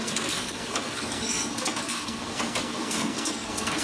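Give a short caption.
Multi-spindle door-hinge drilling and chamfering machine running, its spindle motors humming under a continuous rapid clatter and clinking of steel hinge leaves.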